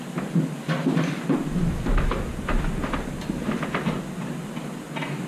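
Scattered light taps, knocks and shuffling as people move about a room, with a low rumble about one and a half seconds in.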